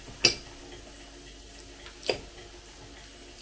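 Metal spoon clinking twice against a ceramic soup mug while scooping soup, two short sharp clicks about two seconds apart.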